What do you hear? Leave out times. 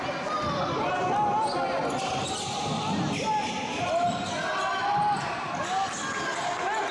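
Basketball shoes squeaking on a sports-hall floor in many short, rising-and-falling chirps as players run and cut, with a ball bouncing and voices calling out.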